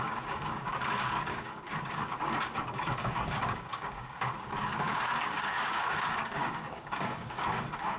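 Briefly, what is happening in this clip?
Willow rods rustling, creaking and scraping against each other as they are woven by hand between the close-set stakes of a wicker basket, in irregular swells with scattered sharp clicks.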